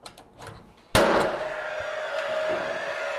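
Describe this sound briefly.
Hammer nailing a prehung door's wooden jamb into its opening to tack it in place: one sharp blow.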